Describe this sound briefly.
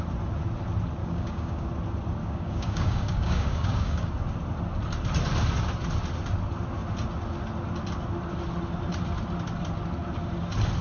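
Bus engine and tyre-on-road noise heard from inside the cabin while driving, a steady low hum.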